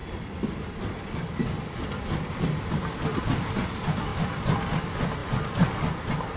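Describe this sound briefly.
C11 2-6-4T tank steam locomotive passing with Yo 8000 brake vans, its exhaust beating in a quick, even rhythm over steam hiss and the rumble of wheels on rail.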